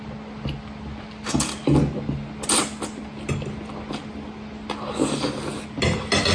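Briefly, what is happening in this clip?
Eating sounds: spaghetti slurped and chewed with a fork clinking and scraping on the plate, in irregular short bursts separated by quieter gaps.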